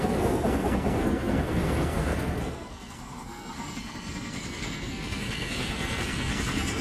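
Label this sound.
steam locomotive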